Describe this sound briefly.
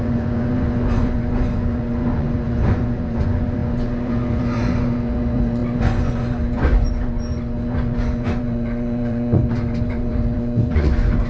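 Hakodate city streetcar running along its street track, heard from inside the car: a steady low rumble of wheels on rail under an even electric hum, with scattered short clicks and rattles.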